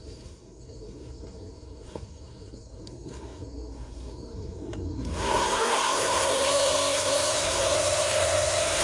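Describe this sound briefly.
Ego 56-volt 16-inch brushless battery chainsaw cutting through a small tree trunk.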